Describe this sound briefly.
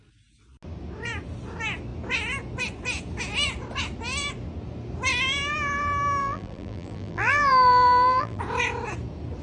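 Domestic tabby cat meowing: a quick run of short meows.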